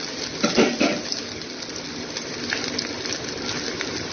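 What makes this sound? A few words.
frying onions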